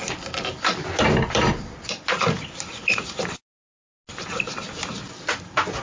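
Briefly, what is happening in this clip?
Scattered knocks and clicks as a wood lathe is set up with a river birch blank.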